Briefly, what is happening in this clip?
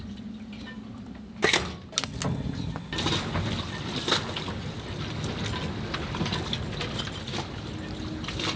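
Cooking in a steel pot.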